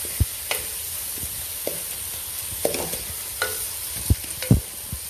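Onion-tomato masala sizzling in the base of a pressure cooker while a spatula stirs it, the tomatoes frying down to a soft paste. The spatula scrapes and knocks against the pot now and then, with sharp knocks about half a second in and twice near the end.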